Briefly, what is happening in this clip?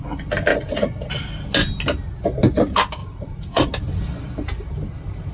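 Sharp clicks and knocks of kitchen items being handled.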